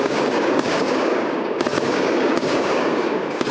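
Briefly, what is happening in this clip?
A fireworks cake (multi-shot battery) firing without a break.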